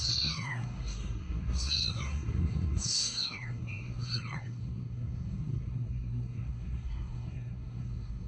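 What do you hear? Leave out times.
Young F5 Savannah kittens mewing.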